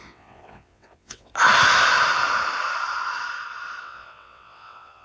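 A man's long, audible exhale through the open mouth, like a deep sigh. It starts sharply about one and a half seconds in and fades away over about four seconds, after a quieter in-breath.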